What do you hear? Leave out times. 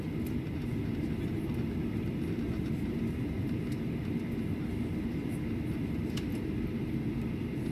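Cabin noise inside a Boeing 737-800 taxiing: a steady low rumble from the jet engines at taxi power and the rolling airframe.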